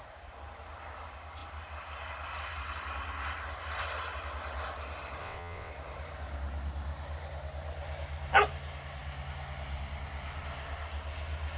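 A black Labrador barks once, briefly, about two-thirds of the way in, over a steady low engine rumble that grows louder.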